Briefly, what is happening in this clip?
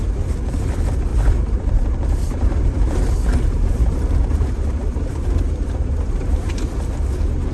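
Jeep Gladiator driving slowly over a gravel dirt trail, heard from inside the cab: a steady low rumble of engine and tyres on gravel, with a few faint knocks now and then.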